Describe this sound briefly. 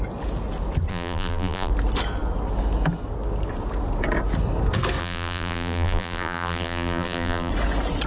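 Water splashing and gurgling around a small aluminium boat, with scrapes and knocks of a metal rake-fork as suckermouth catfish are scooped out of the river. A steady low rumble runs underneath.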